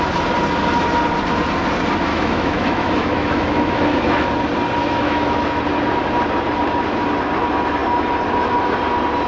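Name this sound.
freight train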